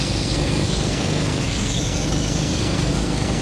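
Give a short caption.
Racing go-kart's small engine running hard.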